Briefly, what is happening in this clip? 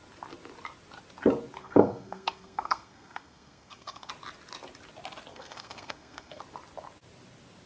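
Shiba Inu eating from a ceramic bowl: a run of crunching and chewing.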